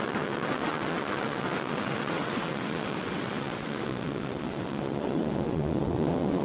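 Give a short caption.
Surf breaking and washing up a sandy beach.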